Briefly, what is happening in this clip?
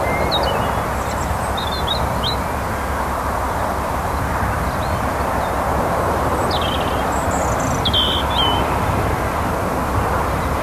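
Wild birds singing and calling.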